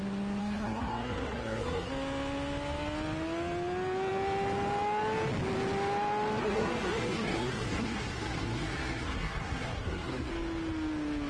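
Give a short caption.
Onboard sound of a 2003 Kawasaki Ninja ZX-6R 636's inline-four engine at race pace.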